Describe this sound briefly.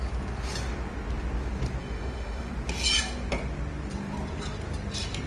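Cutlery clicking and scraping against a plate, in scattered light strikes.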